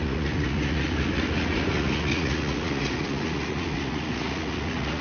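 Sri Lanka Railways class M8 diesel locomotive running light engine, its diesel engine working steadily under power as it moves off along the track, putting out black exhaust, with some clicking of wheels on the rails.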